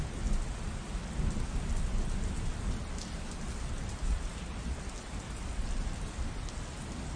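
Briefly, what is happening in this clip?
Steady rain with thunder.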